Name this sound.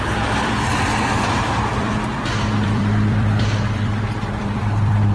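engine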